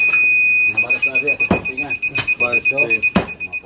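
Laser-level receiver on a grade rod beeping: a steady high tone, then rapid pulsed beeps as it moves off the beam's level, the steady tone marking the rod at grade. Three sharp knocks, the last the loudest, and voices in the background.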